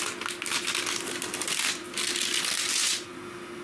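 Parchment paper being peeled off sticky tape, with the paper and the taped plastic sheet crinkling and crackling in the hands. The crackling stops about three seconds in.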